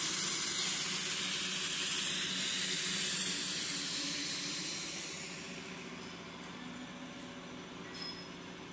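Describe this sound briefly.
BOPP film folding machine with air feeding running: a steady motor hum under loud hissing bursts of air.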